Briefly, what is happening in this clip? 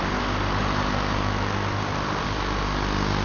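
Caterpillar 769C haul truck's large diesel engine running steadily at a constant low speed, with a steady hiss over it.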